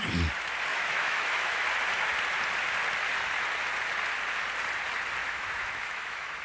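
Audience applauding: steady, dense clapping that slowly dies away near the end.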